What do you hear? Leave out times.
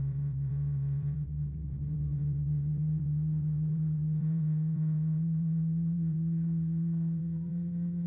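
A Boeing 777-300ER's GE90-115B turbofan spooling up during engine start, heard from inside the cabin.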